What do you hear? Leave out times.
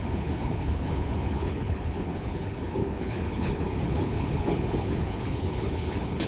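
Mk3 passenger coaches rolling slowly past on their way out of the station: a steady rumble of wheels on track.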